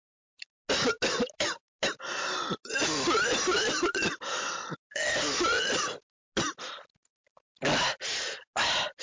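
A person coughing and clearing the throat loudly in several fits, some short and some lasting a couple of seconds, with silent gaps between.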